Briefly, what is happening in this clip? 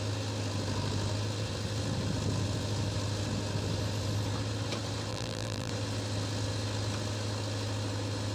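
JCB 3DX backhoe loader's four-cylinder diesel engine running steadily with a low hum, as its backhoe bucket digs through rubble.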